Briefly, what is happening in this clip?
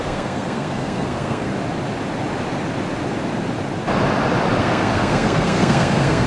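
Large ocean waves breaking and surging whitewater.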